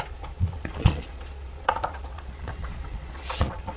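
A few irregular plastic clicks and knocks as the two halves of a Fluke 87 V multimeter's plastic case are handled and pried apart.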